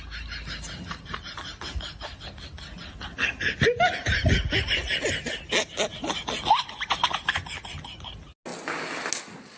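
A group of young men laughing and calling out over a fast, even clicking beat. About eight and a half seconds in it cuts sharply to a steady hiss of a firecracker throwing sparks.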